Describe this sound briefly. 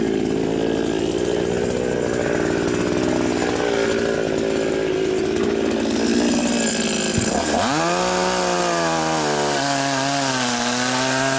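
Chinese 52cc two-stroke chainsaw with an 18-inch bar running hard and cutting through willow logs. Its engine pitch dips and recovers as the chain bogs in the wood.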